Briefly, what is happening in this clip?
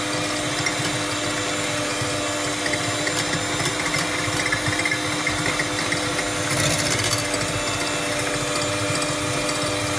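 Electric hand mixer running steadily, its beaters whipping eggs to a froth in a plastic bowl.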